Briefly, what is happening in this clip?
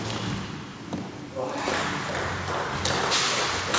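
Table tennis rallies: the ball clicks sharply off the bats and the table in quick runs, with short breaks between points.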